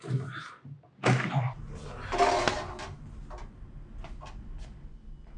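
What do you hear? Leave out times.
A few short knocks and shuffles.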